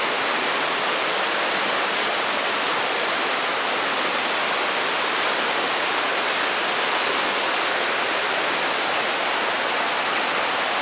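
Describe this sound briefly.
River rapids rushing over boulders, a steady, even wash of white-water noise with no breaks or separate sounds.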